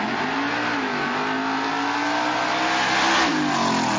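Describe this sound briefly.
Engine of a motorized drill-team racing rig at full throttle.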